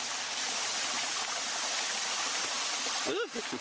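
Small mountain stream running over rocks: a steady rushing of water. A person's voice cuts in briefly near the end.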